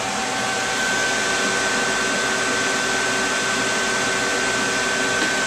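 Desktop computer cooling fans running steadily at speed, an even whooshing hiss with a thin high whine that comes in about half a second in. The fans are cooling an overclocked AMD FX-8120 under a full Prime95 torture-test load.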